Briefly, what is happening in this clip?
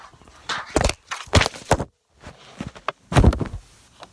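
Handling noise on the recording phone's microphone: a string of knocks and bumps.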